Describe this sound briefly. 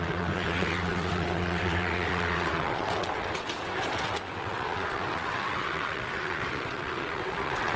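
Street traffic noise: a steady rush of road and vehicle sound.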